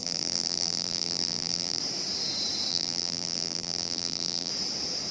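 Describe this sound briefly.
Steady insect chorus: a continuous high-pitched shrill drone, swelling slightly now and then.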